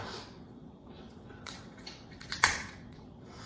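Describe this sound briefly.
Crab leg shells cracked and snapped apart by hand: a few sharp cracks.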